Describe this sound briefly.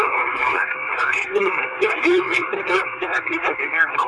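Single-sideband receiver audio from a Yaesu FT-710 on the 40-meter band. A steady hiss of band noise is squeezed into a narrow telephone-like band, crackling with static. A weak, garbled voice from the distant station comes and goes through it.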